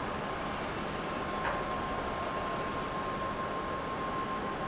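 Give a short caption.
Rolls-Royce Trent 1000 jet engines of a Boeing 787-9 airliner running at low power as it rolls out after landing.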